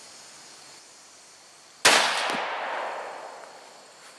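A single rifle shot from a Remington 700 in .22-250 Remington, about two seconds in: a sharp crack whose echo fades away over the next two seconds.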